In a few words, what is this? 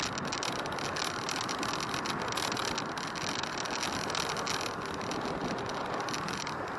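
vehicle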